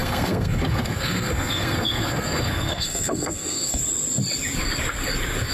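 A freshly landed barramundi thrashing and slapping against the planks of a wooden boat, with a sharp knock about three seconds in. A steady high-pitched whine runs underneath.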